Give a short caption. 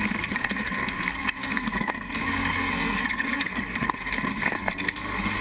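Dune buggy engine running under throttle while driving over soft sand, its pitch rising and falling as the throttle changes.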